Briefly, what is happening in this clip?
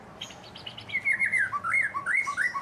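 White-rumped shama singing in six quick bursts of rapid, repeated sweeping notes.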